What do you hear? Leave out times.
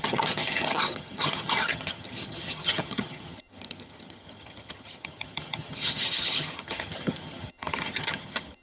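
A photobook from an album being paged through and handled.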